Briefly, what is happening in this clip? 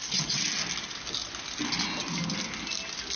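CB-680XWS flow-wrapping packing machine running, a steady mechanical rattle and clatter that swells louder a few times.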